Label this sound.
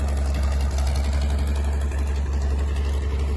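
diesel engine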